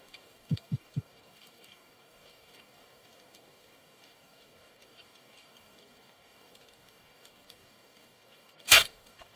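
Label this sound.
speargun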